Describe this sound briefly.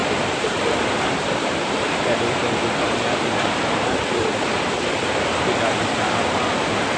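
Heavy rain falling hard: a steady, even hiss of downpour.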